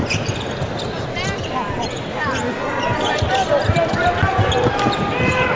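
Basketball arena crowd noise during live play, with a ball being dribbled on the hardwood court and scattered voices in the crowd.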